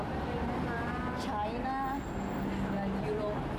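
Steady road traffic noise on a city street, with people's voices talking over it at times.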